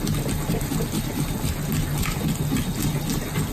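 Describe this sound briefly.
Kitchen tap running onto fish in a stainless steel sink, water splashing steadily, with frequent irregular knocks and rubbing as gloved hands scrub and turn the black bass under the stream.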